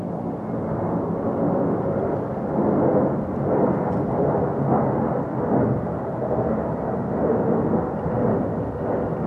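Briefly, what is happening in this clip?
Boeing 767 freighter's twin jet engines running loudly with a deep, continuous rumble that swells as the aircraft passes. A faint, steady high whine sits above the rumble.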